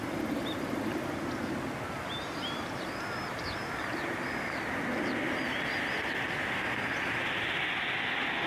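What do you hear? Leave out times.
Rolls-Royce Trent 1000 turbofans of a Boeing 787-9 climbing out after takeoff.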